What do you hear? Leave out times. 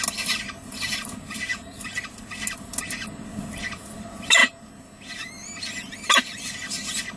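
Adult peregrine falcon tearing prey and feeding its downy chicks on gravel: dense rapid scraping and clicking.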